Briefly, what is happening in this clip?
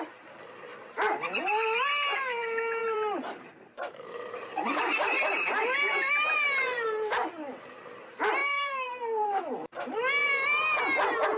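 Cats caterwauling: about five long, wavering yowls one after another, each rising and falling in pitch, with short sharp dog barks in between.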